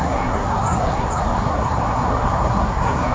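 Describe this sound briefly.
Steady low rumbling noise, with faint short chirps and high blips scattered over it.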